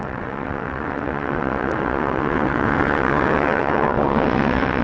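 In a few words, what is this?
vehicle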